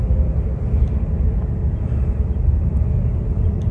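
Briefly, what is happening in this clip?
Steady low rumble of a long freight train of covered hopper and tank cars rolling past, with a few faint high ticks.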